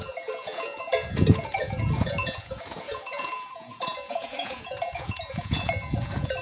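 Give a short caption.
Many sheep and goat bells of a flock clinking and ringing at several different pitches as the animals move and graze, with gusts of wind rumbling on the microphone.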